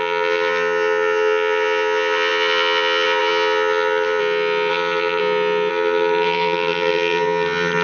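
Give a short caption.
Federal Sign & Signal Thunderbolt 1003 siren sounding its steady alert signal: a loud, level two-note chord from its 5/6 port-ratio chopper, swelling and fading slowly as the horn rotates.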